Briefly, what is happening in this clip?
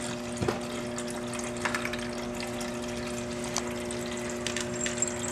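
Drinkwell Platinum pet water fountain running: its pump hums steadily and the water trickles.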